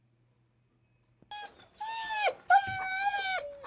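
German Shepherd whining: after a near-silent start, a series of high, drawn-out whines begins about one and a half seconds in. These are the impatient cries of a dog waiting to be fed.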